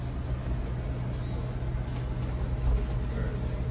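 Steady low drive-train hum and rumble heard inside the cab of a Class A motorhome moving slowly through a turn, with a brief louder low rumble about three seconds in.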